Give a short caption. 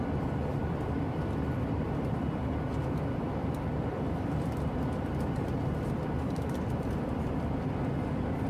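Steady cabin noise of a passenger jet in flight: an even, unchanging drone with a faint steady whine.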